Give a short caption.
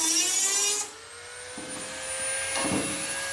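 Dremel rotary tool cutting through a metal gutter: a high motor whine over a gritty cutting hiss, its pitch sagging as the tool bites into the metal and recovering as it eases off. The tool stops briefly several times.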